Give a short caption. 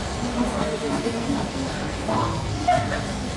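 Indistinct voices of several people chatting at a distance, with a few faint clicks.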